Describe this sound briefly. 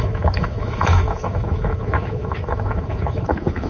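A pot of sour fish soup boiling with a steady bubbling, stirred with a ladle that knocks sharply against the stainless steel pot several times.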